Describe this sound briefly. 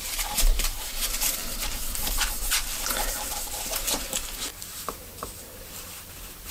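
Cloth rubbing over a steel pricking iron as it is wiped and polished by hand: irregular scratchy strokes with occasional sharp clicks from handling the tool.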